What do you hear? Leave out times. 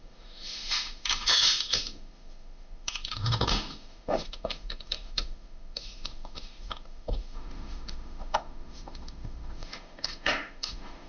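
Parts of a Carcano rifle being reassembled by hand: the wooden stock and metal fittings click and rub against each other.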